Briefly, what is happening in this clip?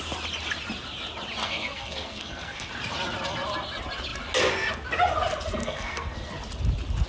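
Chickens clucking in their wire-mesh pens.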